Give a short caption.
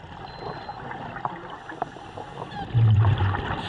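Underwater scuba sound: bubbles gurgling and rushing from a diver's regulator as he breathes out, with scattered clicks and a louder rush of bubbles late on.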